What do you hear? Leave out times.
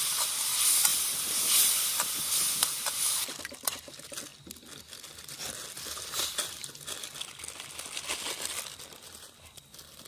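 Steel cookware clinking and scraping as a pan and its lid are handled over a wood campfire.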